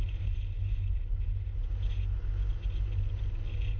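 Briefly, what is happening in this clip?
Car driving along a paved street, heard as a loud, steady low rumble of road and driving noise on a car-mounted action camera.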